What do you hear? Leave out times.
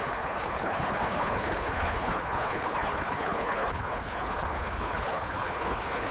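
Car driving at speed: a steady rush of wind and road noise.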